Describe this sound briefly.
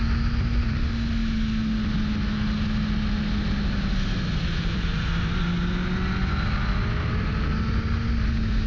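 Onboard sound of a 1998 Suzuki GSX-R 600 SRAD's inline-four engine under way.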